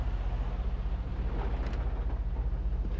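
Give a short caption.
Diesel engine of a semi truck idling steadily, a low even rumble.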